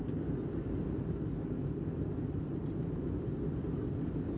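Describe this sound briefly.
Steady low-pitched roar of an airliner cabin in flight during the descent for landing: jet engine and airflow noise at an even level throughout.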